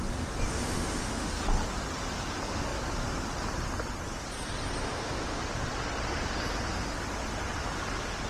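Steady, even outdoor background noise with no single source standing out, as a passing vehicle's low rumble dies away at the very start.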